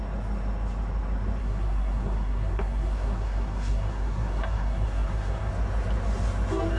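EMD SD70M-2 diesel locomotive approaching at low speed, its engine rumbling steadily and growing louder. Near the end the locomotive's air horn starts to sound in short blasts.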